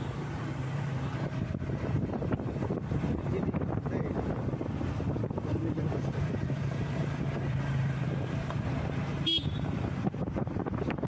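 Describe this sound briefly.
Motorcycle engine running steadily under way, with wind and road noise on the microphone.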